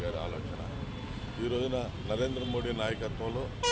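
A man speaking, over a steady low rumble of road traffic. A vehicle horn starts sounding right at the end.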